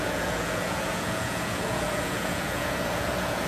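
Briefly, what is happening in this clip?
Steady hum and rush of industrial ventilation and pump machinery, with a few steady whining tones held over it.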